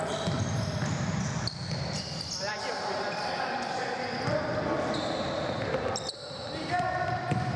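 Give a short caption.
A basketball being dribbled and bouncing on a hardwood gym floor during play, with players' voices calling out across the reverberant hall.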